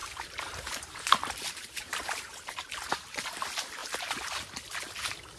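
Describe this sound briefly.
River water trickling and bubbling: an irregular, continuous run of small gurgles and plops.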